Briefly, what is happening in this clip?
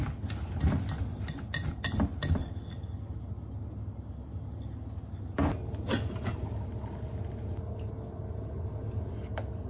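Kitchen dish sounds.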